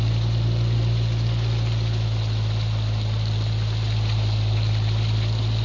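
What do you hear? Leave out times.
Side-by-side utility vehicle's engine running while it drives, a loud low hum that shifts up and down in pitch several times as it speeds up and slows.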